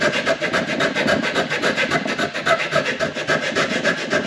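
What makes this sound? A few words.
file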